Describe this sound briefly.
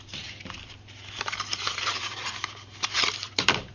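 Paper and cardboard packaging rustling and crinkling as it is handled and lifted out of a box.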